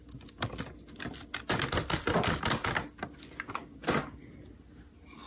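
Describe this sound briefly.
Plastic bag of angel food cake mix being torn open and crinkled as the dry mix is shaken into a bowl, in two bursts of crackling.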